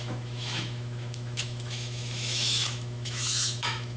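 Cut-out pieces of black card sliding and rubbing over a cutting mat as they are shifted into place, with two longer soft rubs in the second half and a small click near the end.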